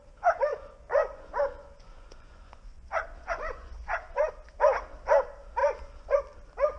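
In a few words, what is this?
dog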